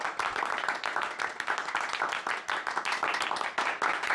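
Applause: many hands clapping in a dense, irregular patter, starting abruptly and cutting off suddenly near the end.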